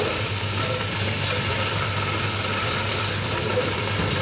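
Ginger-garlic paste sizzling in hot ghee in a pan as it is sautéed: a steady frying hiss, with a steady low hum underneath.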